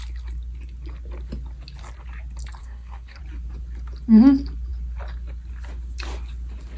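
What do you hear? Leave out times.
A person chewing a mouthful of spaghetti, a run of small wet clicks and smacks.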